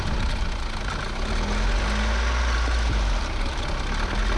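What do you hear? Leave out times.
4x4 ute driving slowly over a rough gravel track, its engine revs rising and falling again and again over a heavy low rumble.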